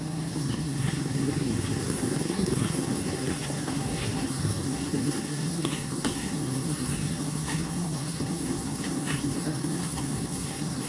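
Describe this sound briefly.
Fried rice being stir-fried in a large wok: a steady loud sizzle with a low roar under it, the metal spatula scraping and knocking on the wok.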